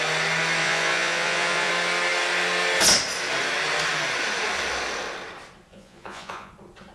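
Small benchtop chop saw's motor running at a steady whine. About two and a half seconds in there is a short, sharp burst as the blade cuts through the neck of a .223 brass case, then the motor spins down, its pitch falling until it fades out.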